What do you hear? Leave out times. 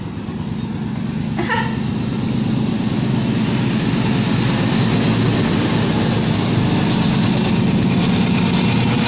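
A motor vehicle's engine running steadily.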